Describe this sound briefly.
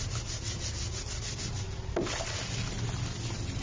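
Soft, dry pure-cement blocks being crushed and crumbled in bare hands.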